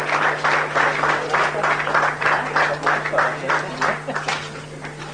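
Audience applauding, thinning out and dying away about four and a half seconds in, over a steady low hum.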